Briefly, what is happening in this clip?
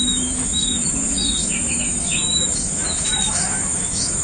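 Crickets trilling steadily at a high pitch over a low rumble of distant traffic.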